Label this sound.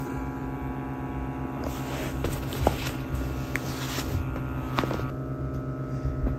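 electric hum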